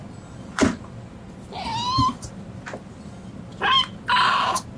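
Kittens meowing in short calls: one trails off at the start, another comes about two seconds in and a brief one near four seconds. There is a sharp tap about a second in, and a short hiss of noise just after the last call.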